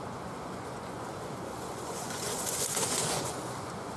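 A cyclocross bike passing close by on a leaf-strewn woodland track: a brief rustle and crackle of tyres through dry leaves and mud, with a few sharp clicks, peaking a little before three seconds in, over a steady outdoor hiss.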